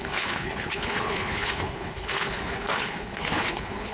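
Footsteps of a person walking on sandy dirt ground, faint and unevenly spaced, with a faint steady hum behind them.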